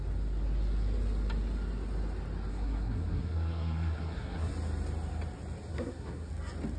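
Low, steady rumble of a motor vehicle's engine on the street. A few short scrapes and taps of a steel spatula on the griddle sound as pancakes are lifted.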